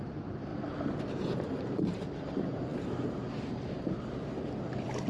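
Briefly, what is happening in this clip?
Magnet-fishing rope being hauled in by hand over the side of a small boat, with a few sharp knocks and light water sounds over a steady low hum.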